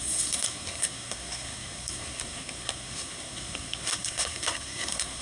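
Small blind-box pin packaging being opened and handled with the fingers: a scattering of soft crinkles and small sharp clicks, the sharpest one under half a second in and a few more toward the end.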